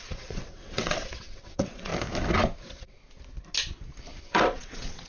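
A knife slicing through packing tape on a cardboard box in several rasping, tearing strokes. About three and a half seconds in, two sharp knocks as the knife is set down on the wooden workbench, then the stiff cardboard flaps being pulled open.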